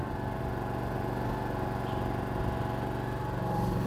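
Yamaha-powered Atima AY3000i inverter generator's four-stroke engine running steadily just after being pull-started, getting louder about three and a half seconds in.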